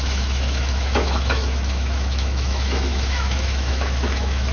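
Hot oil sizzling steadily in a frying pan after bell peppers were tossed in it on a high flame, over a low steady hum, with a few faint clinks as the vegetables are moved onto a plate.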